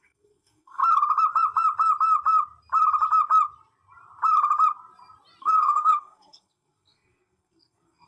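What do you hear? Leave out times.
Zebra dove (perkutut) singing: about ten short phrases of rapid, staccato cooing notes.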